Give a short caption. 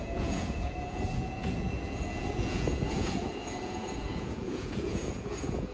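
Hong Kong double-decker electric tram running along the street, its steel wheels squealing on the rails in thin high tones over a low rolling rumble.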